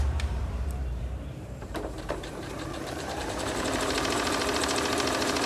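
Janome domestic electric sewing machine sewing fabric. It gives a few separate clicks at first, then from about three seconds in runs steadily in a rapid, even rhythm of needle strokes that grows louder.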